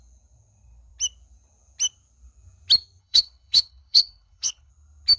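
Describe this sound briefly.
Cucak rawis calling.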